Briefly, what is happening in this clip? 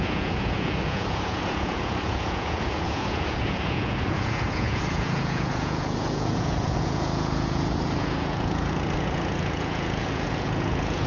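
Racing kart engine running hard, its pitch rising and falling as the throttle is opened and closed through the laps.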